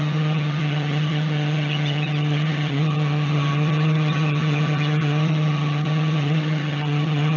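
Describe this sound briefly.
Crane truck's engine running steadily to drive the boom hydraulics while a cut section of trunk is swung and lowered, its pitch shifting slightly as the load on it changes.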